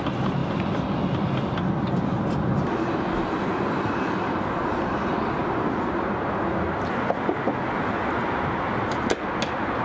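Steady drone of an airliner cabin in cruise flight, engine and airflow noise, with a few sharp clicks in the second half.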